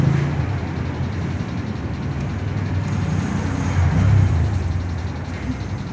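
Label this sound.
traffic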